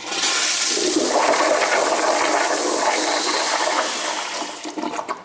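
Crane Plumbing toilet giving a powerful flush: a sudden start, a loud rush of water for about four seconds, then tapering off as the bowl drains.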